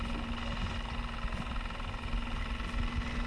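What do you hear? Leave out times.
Small Mercury 3.5 hp outboard motor running at a steady speed.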